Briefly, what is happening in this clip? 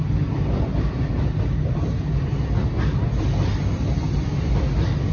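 E235 series 1000 electric commuter train departing and running past along the platform.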